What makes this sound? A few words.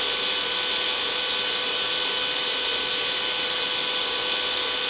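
electrical hum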